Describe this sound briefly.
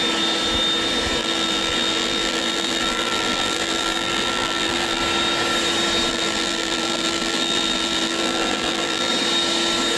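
Leaf blower running steadily at one constant speed, a rush of air with a high, unchanging whine, blowing grass clippings off the sidewalk and curb.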